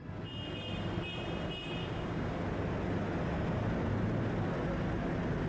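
Road traffic at a busy drop-off curb: vehicle engines idling and moving with a steady low hum. A short run of about four high beeps sounds from about half a second to one and a half seconds in.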